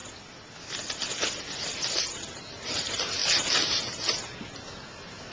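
Saline being squirted over a wound, spattering and dripping as an irregular patter and crackle that starts about a second in.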